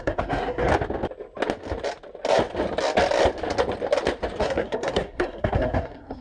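Cheap plastic toys crashing and clattering: a knockoff camouflage toy tank slamming into a plastic toy car, with many sharp knocks, rattling and scraping as pieces and tank tracks fly off. The sound fades out near the end.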